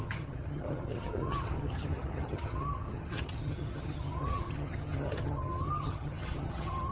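Water sprinkling from a watering can's rose onto potting soil in plastic pots, a faint even patter. Over it a bird repeats a short rising-and-falling call about every second and a half.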